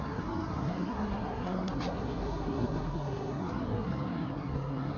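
Steady low engine hum with a continuous rushing noise over it. A faint extra hiss comes in about two seconds in and fades again before the end.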